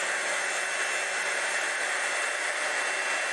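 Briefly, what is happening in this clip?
SRD drill sharpener's electric motor and cup grinding wheel running steadily, grinding the web of a drill bit to form a split point.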